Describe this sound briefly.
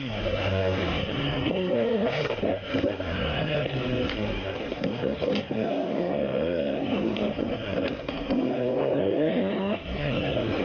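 KTM 150XC two-stroke single-cylinder dirt bike engine being ridden on and off the throttle.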